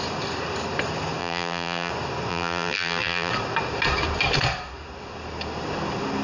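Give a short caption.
Scattered light clicks and taps of small parts being handled while the recoil starter of a Homelite XP 1020 chainsaw is fitted together by hand: the starter housing, its cover and small screws knocking against each other and the bench.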